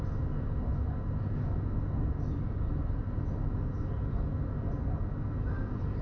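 CSR Puzhen B2-type metro train running steadily at speed along an elevated track, heard from inside the train: an even low rumble of wheels on rail and traction running. A few faint, short high-pitched sounds show now and then.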